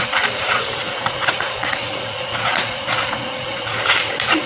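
Light clicks, taps and scrapes of a thin cardboard box being handled as a mini frying pan is slid out of it, with one sharper tap a little under three seconds in.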